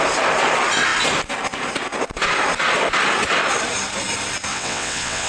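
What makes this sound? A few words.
hammer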